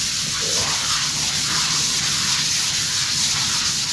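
Chalkboard eraser rubbing across a blackboard in repeated scrubbing strokes, a dry hiss of felt on slate.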